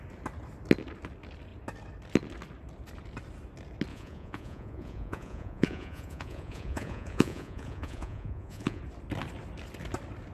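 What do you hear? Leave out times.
A ball being hit against a wall over and over.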